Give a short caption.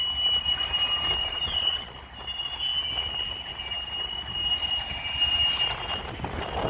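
Freight car wheels squealing against the rail in one steady high note as the train backs slowly around the curve of a wye, over a low rumble.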